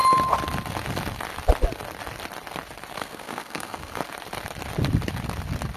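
Steady rain falling on muddy ground and puddles, with many small drop hits ticking through it. A brief high tone sounds right at the start.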